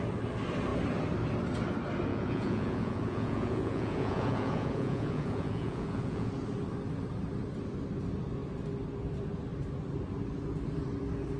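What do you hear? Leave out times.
Steady urban traffic din from the roads and highway below, with a constant low machine hum running through it.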